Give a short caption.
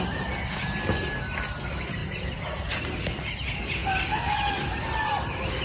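Rural nature ambience: a steady high chorus of insects with scattered bird calls over a low rumble.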